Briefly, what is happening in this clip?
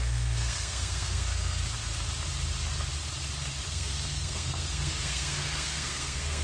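Whole Indian mackerel deep-frying in hot oil in a wok: a steady sizzle of bubbling oil, over a low steady rumble.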